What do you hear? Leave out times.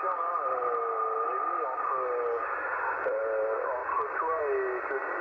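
Voices of distant stations received over a Yaesu FT-450 transceiver in lower sideband on CB channel 27. The sound is thin and band-limited, and the words are hard to make out. Steady whistling tones come and go over the speech.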